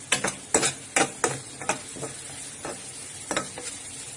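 A metal spoon scraping and knocking against a metal karahi in irregular strokes, stirring onions and spices frying in oil, with a steady sizzle underneath as the spice mixture is fried down.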